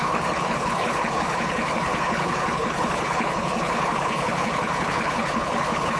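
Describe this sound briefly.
Class 42 Warship diesel-hydraulic locomotive's Maybach V12 diesel engine idling steadily while the locomotive stands still. A constant whine sits above the low engine note.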